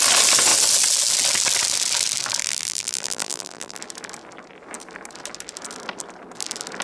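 Many small hard balls landing at once in a sudden, loud clatter. It thins over a few seconds to scattered rattles and clicks as the last balls bounce and drop away, then stops just before the end.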